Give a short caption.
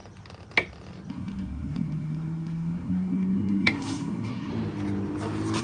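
Small sharp clicks of a paintbrush handled against a canvas and a plastic paint tray, three in all, with a short brushing hiss just before the last click. Under them runs a low hum that shifts in pitch in steps.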